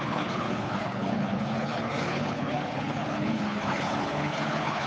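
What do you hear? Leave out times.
Engines of a pack of banger racing cars running hard together as they race round the track. Several engine notes rise and fall over one another, with a steady loud mix throughout.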